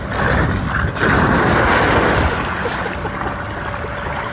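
Rush and splash of water as a person slides down a wet inflatable water slide into the splash pool at its foot, starting suddenly about a second in and fading over the next couple of seconds.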